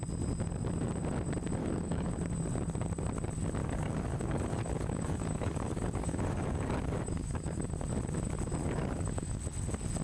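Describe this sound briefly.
DJI F550 hexacopter's six brushless motors and propellers running steadily, heard from a camera on the frame, with a constant low hum and a thin steady high whine. Air rushes over the microphone throughout.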